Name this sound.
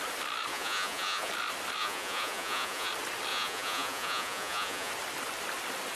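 stream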